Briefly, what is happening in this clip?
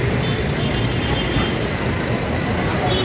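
Steady ambience of many people talking and road vehicles running at an airport terminal's drop-off curb: an even wash of crowd voices and traffic noise.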